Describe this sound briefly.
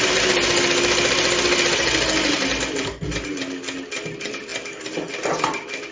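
Sewing machine stitching through blouse fabric and lining.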